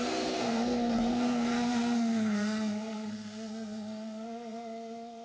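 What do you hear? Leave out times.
Rally car engine running at high revs along a tarmac stage, its pitch rising and dipping again and again.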